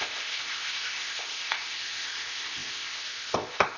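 Chopped celery sizzling in hot beef tallow in a frying pan: a steady hiss that slowly dies down. A few sharp knocks against the pan, the two loudest near the end.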